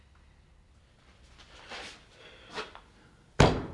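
Soft handling rustles, then a single sharp thump on a wooden counter near the end.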